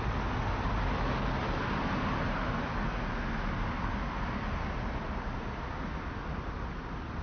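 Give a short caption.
Street traffic.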